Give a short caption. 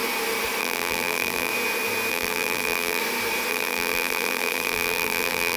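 Waring electric stand mixers whipping egg yolks for mayonnaise.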